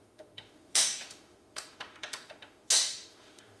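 Metal clinks of hand tools and screws on a power wheelchair's metal seat frame as the leg-rest screws are loosened. There are two sharp clinks with a short ringing tail, about two seconds apart, and lighter ticks between them.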